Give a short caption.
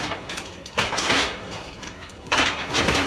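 Thin sheet-steel shed panels being wrenched and bent by hand, scraping and rattling in a series of loud irregular bursts.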